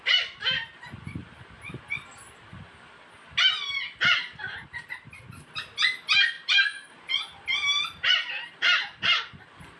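A puppy yipping and barking in play, with short high-pitched yaps coming in quick clusters: a few near the start, a long run through the middle, and more near the end.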